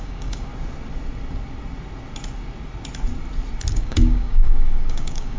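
Scattered clicks from a computer mouse and keyboard during desktop editing, coming in small clusters of two or three. A louder low thump comes about four and a half seconds in.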